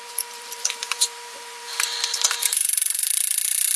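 Scattered light clicks and taps, then about three seconds in a second and a half of rapid scratchy rasping, the loudest sound: the camera rubbing against a cotton shirt.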